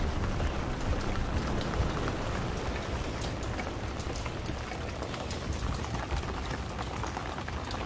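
Steady rain falling, with many single drops ticking sharply on nearby surfaces.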